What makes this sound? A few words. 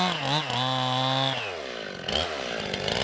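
chainsaw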